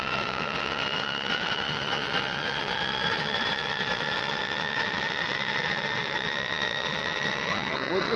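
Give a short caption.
Jet engines of Air Force One, a Boeing 707-based VC-137C, running on the ground: a steady roar with a whine that climbs slowly in pitch as the engines spool up for taxiing.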